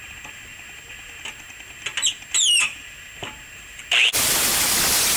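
Angle grinder with a cutoff wheel slicing through steel plate: a loud, steady rushing hiss that starts about four seconds in. Before it, about one and a half seconds in, come a few brief high squeals with falling pitch.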